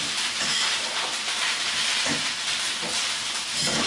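Fried rice sizzling in a hot wok over high heat, a steady hiss, with a metal spatula scraping and stirring through it about once a second.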